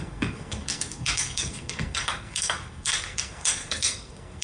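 Wooden pencils worn on the fingertips as long fake nails clacking and rattling against each other in quick, irregular clicks as the hands move.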